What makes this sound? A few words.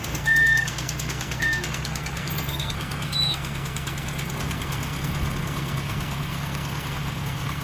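boat engine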